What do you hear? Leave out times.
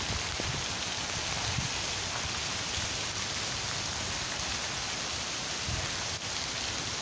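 Heavy rain falling steadily on a flooded street.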